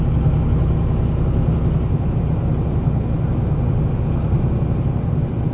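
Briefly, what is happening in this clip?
Inside a MAN NG 313 articulated city bus under way: its diesel engine runs with a steady low drone.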